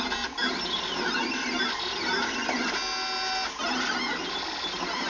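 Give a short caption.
Secabo C60IV cutting plotter running, its stepper motors whining in tones that glide up and down as the tool carriage and the sheet move, with a few brief pauses.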